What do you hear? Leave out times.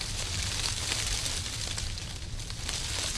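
Food sizzling and crackling over a grill.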